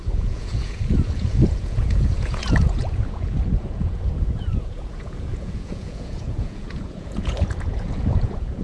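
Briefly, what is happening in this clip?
Wind buffeting the microphone over water washing among broken sea-ice pans in a light swell, with a few faint short knocks and squeaks.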